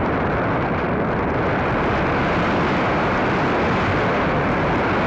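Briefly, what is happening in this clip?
Model T-28 airplane's motor and propeller at high power during takeoff and climb, heard close up from under the fuselage.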